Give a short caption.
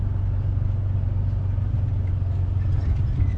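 Small motorcycle engine running at a steady low speed on a rough dirt track, heard from the bike itself as a constant low drone.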